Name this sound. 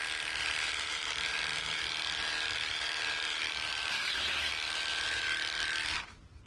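hair clipper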